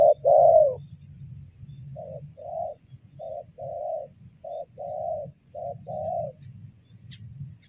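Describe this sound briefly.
Spotted dove cooing.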